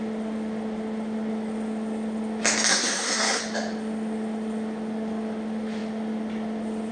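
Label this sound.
MIG welder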